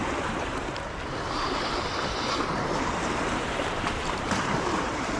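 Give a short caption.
Waves washing on the shore, with wind on the microphone.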